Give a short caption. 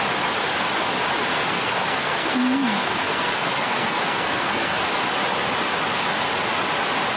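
Steady rush of river water running over rocks, with three or four brief, falling hummed voice sounds spread through it.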